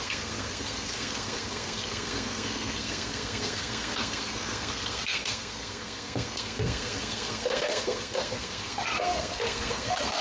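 A pot of beef curry simmering with a steady low hiss. Tomato ketchup is squeezed from a bottle into the pot, and containers and utensils give scattered short clicks and knocks, busier in the second half.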